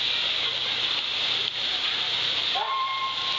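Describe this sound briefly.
Fukuoka City Subway train sounding its horn as it approaches.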